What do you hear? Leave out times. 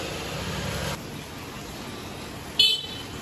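Street traffic noise, a steady rumble of passing vehicles.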